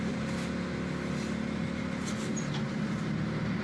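Diesel engine of a szynobus railbus idling steadily while the railcar stands at a stop, heard from inside the passenger compartment as a low, even hum.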